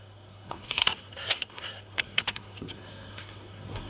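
A Doberman puppy's claws scratching and clicking as she paws at the bed: irregular sharp clicks and short scratches, thickest in the first half and thinning out after.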